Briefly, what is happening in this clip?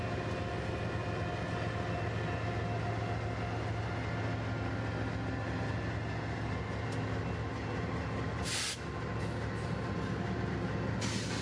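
A string of BNSF diesel locomotives passing close by, their engines running with a steady low drone over the rumble of wheels on rail.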